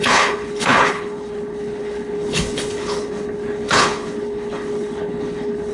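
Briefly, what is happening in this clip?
Kitchen knife chopping on a cutting board: sharp knocks in small groups of two or three.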